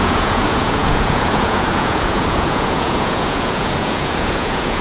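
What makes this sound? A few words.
ambience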